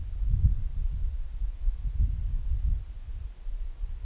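Low, uneven rumble with soft irregular thumps on the microphone, the kind made by wind or by handling a moving phone, with nothing else heard above it.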